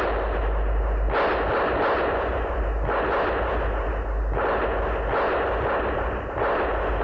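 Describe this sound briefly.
A fusillade of rifle fire.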